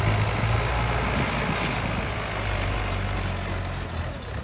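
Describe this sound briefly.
Diesel engines of a Mahindra tractor hauling a loaded earth trolley and a JCB 3DX backhoe loader, running with a steady low drone.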